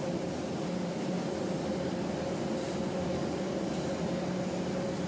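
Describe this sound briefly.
81-717/714 'Nomernoy' metro train pulling out of the station.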